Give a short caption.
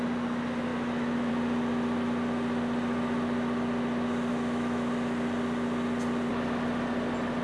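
NJ Transit push-pull train of Comet coaches passing at speed, its wheels rumbling on the rails.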